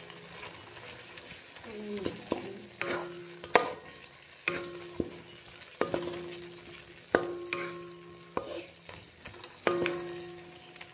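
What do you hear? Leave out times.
Stir-frying of pork with dry bamboo shoots.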